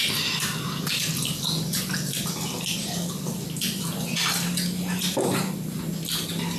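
Two children eating with their hands: soft wet chewing and mouth clicks and sips of water from a plastic cup, over a steady low hum. One sharp knock sounds a little past halfway.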